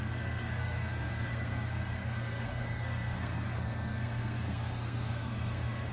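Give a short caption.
A steady low electrical hum with a few faint, thin high tones above it, unchanging throughout.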